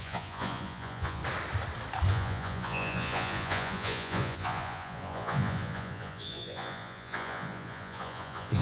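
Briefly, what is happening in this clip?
Table tennis balls being played: many short, high-pitched pings of celluloid balls off bats and tables at an uneven pace, from several rallies overlapping.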